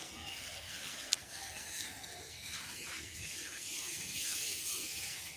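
Steady high hiss of outdoor ambience, with a single sharp click about a second in.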